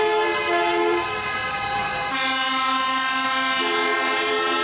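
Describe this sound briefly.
Truck air horns and car horns held down continuously, several sounding at once.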